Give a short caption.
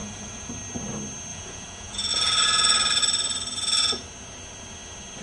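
An end mill's corner is ground against a spinning cup grinding wheel, giving two spells of high-pitched ringing grind made of several tones.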